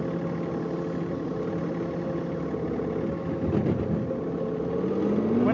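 John Deere 3046R compact tractor's three-cylinder diesel engine running steadily while the loader bucket pushes snow, its pitch rising slightly near the end.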